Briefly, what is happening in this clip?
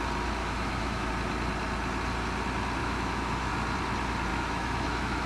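Heavy diesel engine of earthmoving machinery running steadily with a deep, even rumble.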